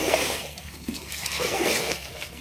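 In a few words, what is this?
bucket splashing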